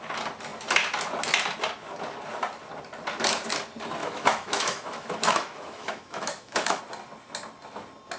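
Rod hockey game in play: the metal player figures are spun and slid on their rods, clacking against the puck and the rink in a quick, irregular run of clicks and rattles.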